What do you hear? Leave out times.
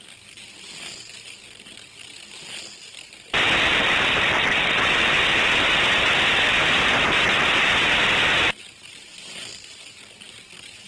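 Toy slot car running on a plastic track, picked up as loud, harsh, distorted noise.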